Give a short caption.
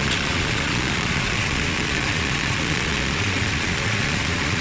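Steady hum and whir of cooling fans in a telecom equipment room, with a constant low drone and a faint higher whine.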